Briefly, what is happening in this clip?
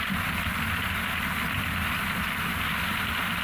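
ROPA Maus 5 sugar-beet cleaner-loader running steadily while loading, its diesel engine under a dense, continuous clatter of beets passing over the cleaning rollers and up the loading conveyor.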